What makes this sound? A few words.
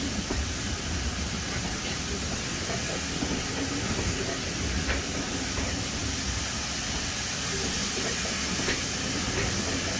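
steam locomotive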